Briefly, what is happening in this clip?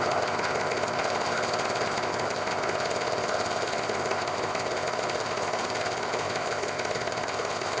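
Super 8 film projector running: a steady, even mechanical clatter and whirr.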